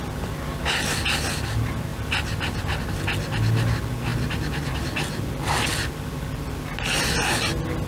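A pen nib scratching across paper in short, faint strokes as a looping signature is written, the longest stroke near the end.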